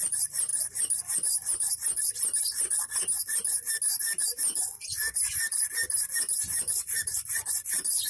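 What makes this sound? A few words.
hand file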